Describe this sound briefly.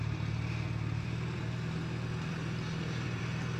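Old tractor engine running steadily at an even speed, with no revving.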